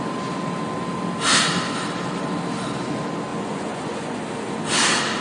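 São Paulo Metro train standing at the platform with its equipment humming steadily, with two short hisses of compressed air being let out, about three and a half seconds apart. A faint high whine stops about three seconds in.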